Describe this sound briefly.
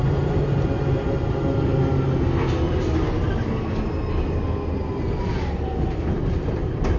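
DAF DB250LF / Plaxton President double-decker bus heard from inside the lower saloon while under way: the diesel engine and drivetrain run with a steady rumble and a whine that rises and falls in pitch several times as the bus accelerates and slows.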